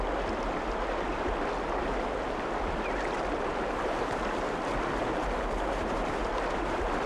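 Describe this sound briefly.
Steady rushing of river water over stones, with a few faint bird calls.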